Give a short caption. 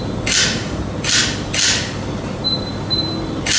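Camera shutter firing in three quick bursts of three shots each, every burst preceded by a short high focus-confirmation beep.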